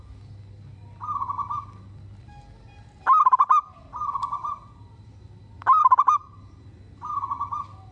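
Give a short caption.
Zebra dove (perkutut) cooing.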